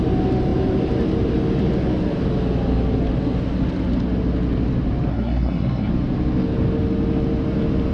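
Tour boat's engine running steadily at low speed, a continuous low drone with a steady hum.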